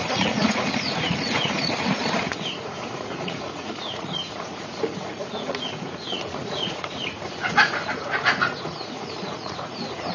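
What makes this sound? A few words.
rain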